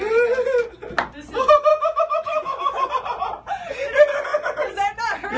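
Wordless voices laughing and crying out in pain at a man walking barefoot over Lego bricks, with one long drawn-out cry about one and a half seconds in and a single sharp click just before it.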